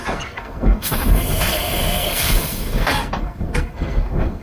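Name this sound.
steam locomotive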